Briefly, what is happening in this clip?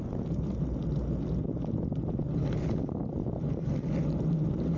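An engine running steadily.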